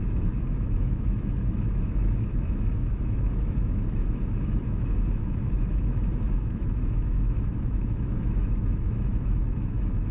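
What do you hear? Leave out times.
Steady road and engine noise of a car cruising at an even speed, a constant low rumble with no gear changes or revving.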